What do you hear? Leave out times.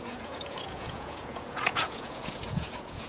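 Dogs playing together, with a few short, sharp yips.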